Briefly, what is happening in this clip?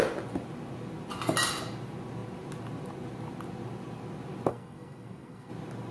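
A metal ladle clinking against a stainless steel mixing bowl and small aluminium puto molds as batter is scooped and poured: a few sharp, separate clinks.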